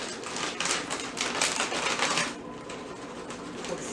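Plastic bag of shredded mozzarella crinkling as it is handled and opened, a dense crackling for about two and a half seconds, then quieter.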